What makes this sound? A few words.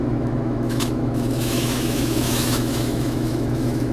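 plastic bag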